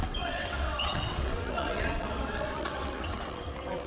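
Badminton rackets striking a shuttlecock in a doubles rally, sharp clicks a second or so apart, with thuds of footsteps on the wooden court floor.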